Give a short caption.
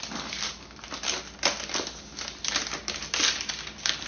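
Thin plastic protective wrap crinkling and rustling in irregular bursts as it is pulled off a new MacBook Pro laptop by hand.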